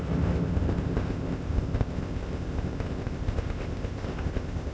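Benelli TRK 702 motorcycle cruising at motorway speed: a steady, loud engine drone mixed with wind and road rush.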